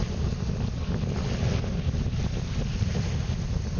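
Strong, gusty wind buffeting the microphone, a loud steady rumble, over the wash of small waves breaking on the shore.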